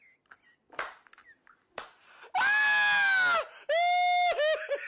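Two loud, high-pitched shrieking cries, one after the other about two seconds in, then breaking into rapid short bursts of shrill laughter near the end.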